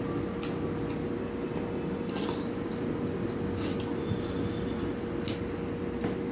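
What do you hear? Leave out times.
Wet squishing and scattered clicks of rice being mixed with thin fish curry by hand in a steel plate, together with chewing and lip smacks, over a steady hum in the background.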